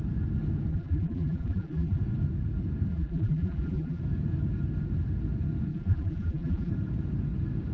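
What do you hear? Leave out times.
Steady low rumble inside the cabin of a Boeing 777-300ER on its landing rollout, with its spoilers raised, and a faint steady whine over it.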